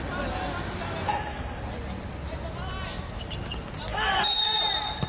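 Players' voices calling across an outdoor football court, swelling into loud shouting about four seconds in, as a referee's whistle starts a long, steady, high blast near the end.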